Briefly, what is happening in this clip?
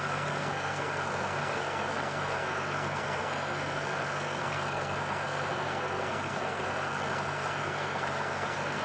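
Tractor engine running steadily at low revs, close by, with no change in speed.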